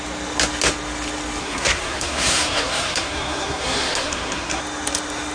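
A few sharp, light clicks and taps at irregular intervals, over a steady low electrical hum.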